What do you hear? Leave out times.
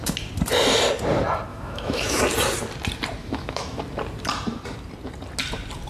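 Close-miked eating of mutton nalli (marrow-bone) fry: wet chewing, lip smacks and many small clicks, with a few longer slurps as meat and marrow are sucked off the bone.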